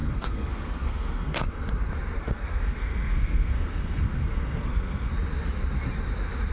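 Freight train hauled by an electric locomotive rolling past on a far track: a steady rumble and rolling noise, with a few sharp clicks.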